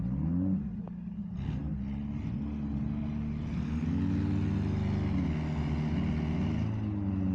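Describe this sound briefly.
UAZ off-roader's engine revving hard, its pitch climbing and falling again and again, as the vehicle sits stuck in deep mud and tries to drive out.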